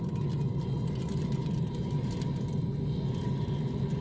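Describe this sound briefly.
Homemade waste-oil-fired aluminum foundry burning at full heat: a loud, steady rumbling roar of the oil flame and its motor-driven air supply.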